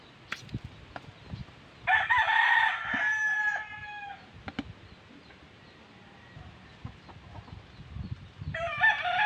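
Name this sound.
rooster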